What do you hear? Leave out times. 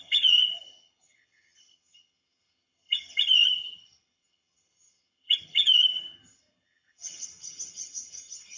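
Ruby-throated bulbul (kutilang emas) calling.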